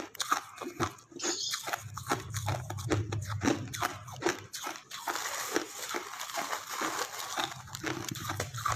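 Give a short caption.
Crushed white ice being bitten and chewed close to the microphone: a dense, continuous run of crunches. A low hum swells and fades a few times.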